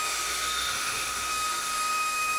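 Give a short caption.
Fanttik V10 Apex cordless handheld vacuum switched on.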